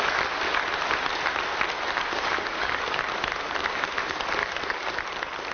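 Congregation applauding, dense, steady clapping that eases slightly near the end.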